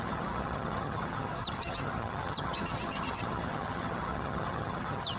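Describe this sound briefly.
Small songbirds calling: clusters of short, high chirps.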